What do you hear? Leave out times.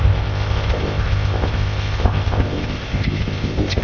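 The 1961 International Harvester B250's 2.4-litre four-cylinder diesel engine running steadily under load as the tractor pulls a two-furrow trailed plough.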